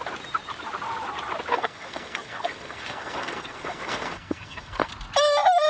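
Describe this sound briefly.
A flock of chickens clucking busily at feeding time.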